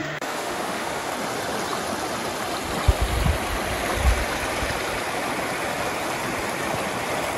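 Small mountain stream running over a shallow, stony riffle: a steady rushing and gurgling of water. A few short, low bumps come through around two and a half to four seconds in.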